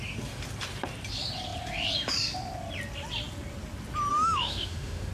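Birds calling: scattered short chirps, and near the end a louder looping call that rises and falls. Two sharp clicks cut in, the louder one about a second in.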